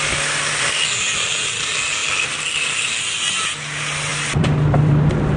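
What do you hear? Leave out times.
An old fluid-filled BMW E60 engine mount being taken apart with hand tools.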